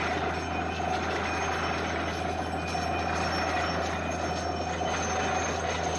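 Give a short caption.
Truck-mounted borewell drilling rig running at a wellhead: a loud, steady mechanical drone with a constant low hum and a high whine over it.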